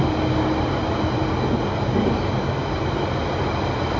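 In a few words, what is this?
subway train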